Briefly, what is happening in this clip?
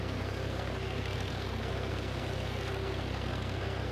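Farm tractor's diesel engine running steadily as it pulls a cultivator and wooden levelling plank through ploughed soil, heard close up from on board the tractor.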